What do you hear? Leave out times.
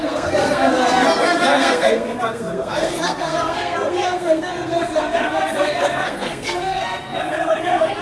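Crowd chatter: many voices talking and calling out over one another without a break, the clamour of paparazzi photographers directing guests posing for pictures.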